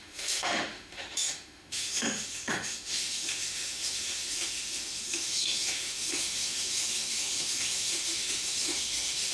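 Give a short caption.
Crushed ice tipped from a jug into a silver julep cup, with a few sharp clinks and knocks.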